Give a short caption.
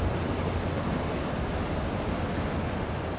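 Choppy sea water washing against the shore under a steady wind, with wind noise on the microphone.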